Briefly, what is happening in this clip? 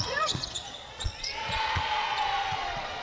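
Basketball game sound in a gym: a basketball bouncing on the hardwood court again and again, with players' voices calling out.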